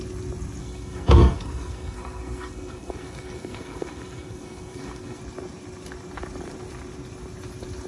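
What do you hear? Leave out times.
Hot oil sizzling and crackling steadily under a thin plăcintă of stretched dough frying in a pan.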